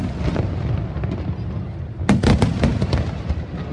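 Aerial fireworks bursting over a continuous low rumble of booms. A couple of sharp bangs come at the start, and a quick cluster of several cracks follows a little over two seconds in.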